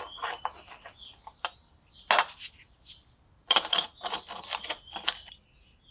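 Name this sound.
knife parts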